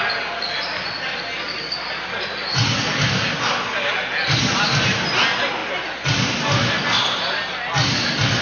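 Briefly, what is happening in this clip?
A basketball dribbled on a hardwood gym floor during live play, with indistinct voices of players and spectators echoing in the gym.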